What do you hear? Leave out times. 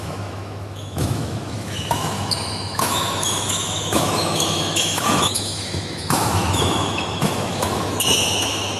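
Badminton rally in a large hall: a string of sharp racket strikes on the shuttlecock and quick footsteps, with short high shoe squeaks on the court mat and voices in the background.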